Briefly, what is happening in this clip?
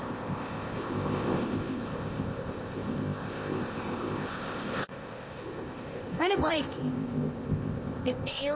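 Ocean surf breaking and washing up a sandy beach, a steady wash of noise.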